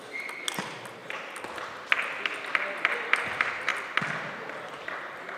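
Table tennis ball clicking in a quick run of about seven light taps, roughly three a second, starting about one and a half seconds in, with a short high squeak near the start.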